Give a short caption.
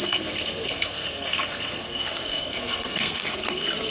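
Crickets chirring steadily in a high, pulsing trill, with scattered clinks and knocks of plates and utensils and soft voices underneath.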